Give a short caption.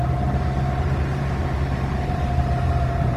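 Suzuki Grand Vitara running along a gravel track, heard from a camera on its roof: a steady engine note over road noise.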